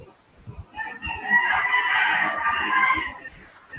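A rooster crowing once, faintly, a single drawn-out call of about two seconds starting about a second in.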